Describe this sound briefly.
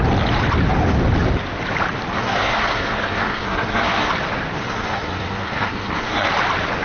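Water sound.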